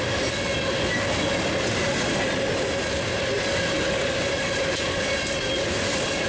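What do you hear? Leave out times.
A freight train of coal hopper cars rolling steadily past at a crossing, with loud, even wheel and rail noise and the clickety-clack of wheels over the rail joints. A steady high ringing tone runs under the wheel noise.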